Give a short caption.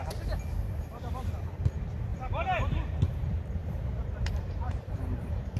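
Men's voices shouting short calls across an outdoor football pitch during play, over a steady low rumble.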